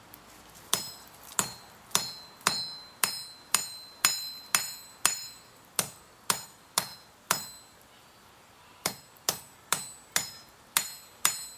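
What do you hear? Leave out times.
Hand hammer striking red-hot coil-spring steel on an anvil, forging out a knife blade.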